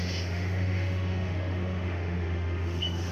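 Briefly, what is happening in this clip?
Excavator's diesel engine running steadily under digging load, a constant low drone.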